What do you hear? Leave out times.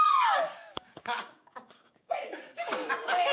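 Several people laughing.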